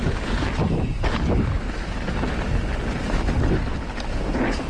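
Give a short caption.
Wind buffeting the microphone of a camera on a mountain bike riding down a dirt and leaf-litter woodland trail. The tyres roll over the ground and the bike gives frequent short knocks and rattles over bumps.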